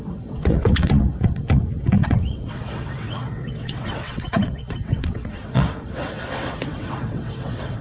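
Handling noise from a phone being positioned on a windowsill: a quick cluster of sharp clicks and knocks about half a second in, then a few lighter scattered knocks, over a low steady hum.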